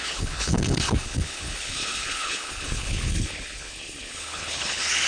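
Xiaomi Mi Vacuum Cleaner Mini's motor running at full power: a high whine that rises in pitch as it speeds up at the start, then holds steady over a rush of air blowing hard from its exhaust, with a few low thumps about half a second in. Near the end the whine drops in pitch as the motor winds down.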